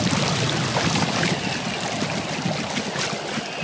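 Choppy lake water lapping and splashing against the side of a small boat, a steady irregular wash.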